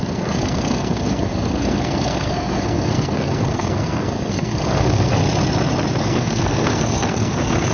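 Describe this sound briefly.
Class 37 diesel locomotive's English Electric 12CSVT V12 engine working under power as the train runs, heard close up from the cab side.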